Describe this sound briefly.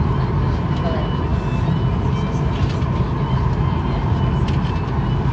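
Steady cabin noise inside a parked Boeing 737-800: a low rumbling hum of the air supply with a faint steady whine, scattered with small clicks and paper rustles as the seat-pocket safety card is handled.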